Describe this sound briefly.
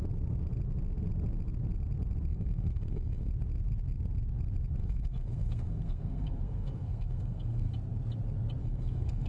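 Car engine running under way, its note rising and falling with the bends, with road and tyre rumble heard from inside the cabin.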